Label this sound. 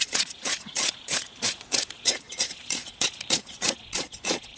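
fish scaling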